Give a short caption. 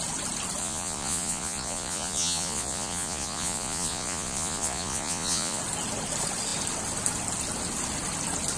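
Running water trickling steadily.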